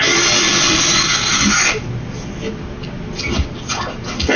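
Cordless drill boring a hole through a plywood sheet: a loud, even grinding noise for about two seconds that then stops, followed by a few faint knocks.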